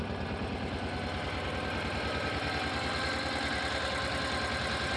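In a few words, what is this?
boat engine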